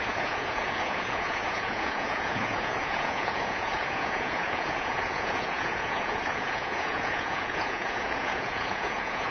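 An auditorium audience applauding steadily at the close of a lecture.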